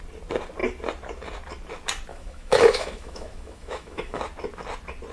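Close-miked crunching bites into a raw red bell pepper, then chewing, with the loudest crunch about two and a half seconds in.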